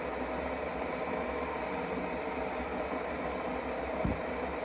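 Steady mechanical hum, with one short low thump about four seconds in as the juice bottle is handled on the counter.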